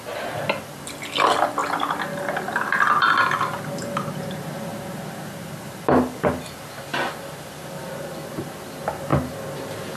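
Cold brew coffee poured from a glass bottle over ice cubes in a glass mug, liquid splashing and ice clinking for a few seconds. After the pour comes one sharp glass clink, then a few lighter taps.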